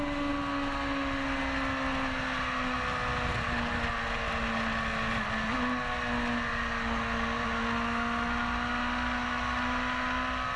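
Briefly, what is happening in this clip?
BMW S1000RR inline-four sportbike engine heard from an onboard camera while lapping a track, mixed with wind noise.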